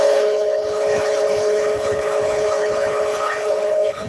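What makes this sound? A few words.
train whistle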